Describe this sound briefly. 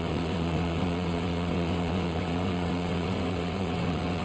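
Motorboat engine running steadily under way.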